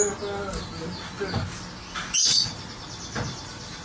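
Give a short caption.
Orange-headed thrush giving short, high calls.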